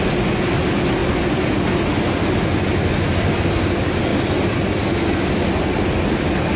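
Indian Railways passenger train's steady running noise: an even rumble with a constant low hum.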